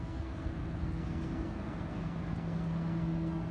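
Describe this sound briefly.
Cabin noise inside a Guangzhou Metro Line 1 Adtranz-Siemens A1 subway train: a steady rumble with a constant low hum.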